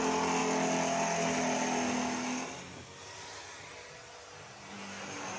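Bench pillar drill's electric motor running while drilling a small metal bracket plate; the sound drops to a quieter hum about three seconds in.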